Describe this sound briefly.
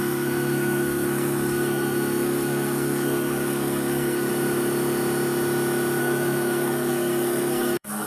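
Bridge saw's water-cooled diamond blade cutting a granite slab: a steady machine hum with a hiss underneath.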